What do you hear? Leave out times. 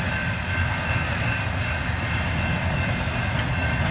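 CN intermodal freight train of container cars passing through a grade crossing, a steady rumble with the clatter of wheels over the rail joints, heard from inside a car.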